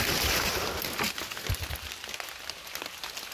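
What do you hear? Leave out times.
Footsteps and rustling through leaf litter and low forest plants.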